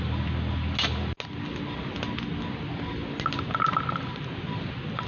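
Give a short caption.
A low steady hum that slowly fades.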